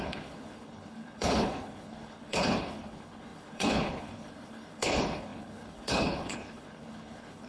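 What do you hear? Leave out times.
Blacksmith's hand hammer forging a glowing steel bar on an anvil.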